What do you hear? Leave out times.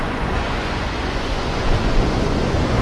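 Sea surf breaking on a sandy beach.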